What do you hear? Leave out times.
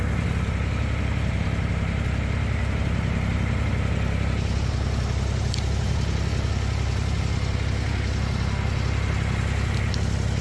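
A vehicle's engine running with a steady low drone, without speeding up or slowing down.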